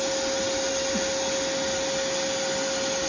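Vacuum running steadily, drawing air through a long PVC pipe extension held up into a tree to suck up bees. It makes an even rush of air with a constant whine.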